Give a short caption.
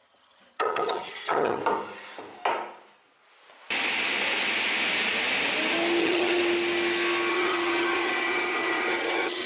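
Table saw cutting a strip of wood: a loud, steady cutting noise with a steady hum that starts abruptly after a few knocks of wood being handled, and stops suddenly.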